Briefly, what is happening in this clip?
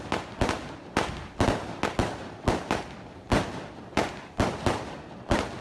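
Multi-shot aerial firework firing shot after shot.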